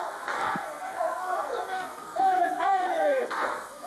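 Wordless voices in a theatre: loud shouts and laughter rising and falling, with a short noisy burst about half a second in.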